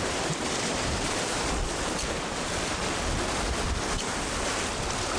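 Ocean surf washing steadily against a rocky shoreline, with wind rumbling on the microphone.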